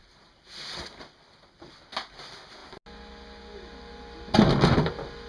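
Soft rustle of sail cloth, then a steady electrical hum from a Sears Kenmore sewing machine. Near the end comes a loud, rough clatter as the machine is handled.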